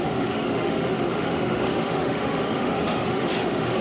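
Propane heater running with a steady, even noise. A couple of light clicks sound near the end.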